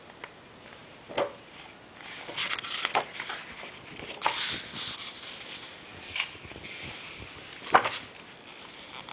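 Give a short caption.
Pages of an art book being turned by hand: irregular paper rustling and sliding, with a few sharp flicks and taps as pages flip over.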